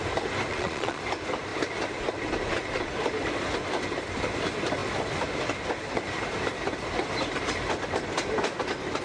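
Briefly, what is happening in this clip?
Narrow-gauge steam train running along the line, heard from the locomotive itself: a steady rumble of wheels on rail with a dense clatter of clicks and rattles.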